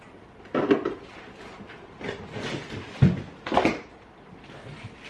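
Items being taken out of and moved around in a refrigerator being cleaned out: bottles and jars knocking against the shelves, with rustling of packaging. There are a few sharper knocks about half a second in and again around two and a half to three and a half seconds in.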